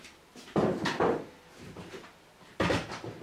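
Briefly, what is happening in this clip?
Knocks and clatter of household objects being handled, in two loud clusters.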